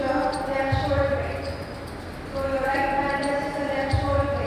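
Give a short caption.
Speech: a voice giving spoken cues.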